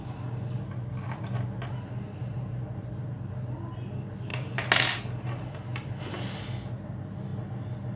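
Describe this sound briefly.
Small steel screws and metal engine-kit parts clinking together in the hand and tapping on a wooden tabletop.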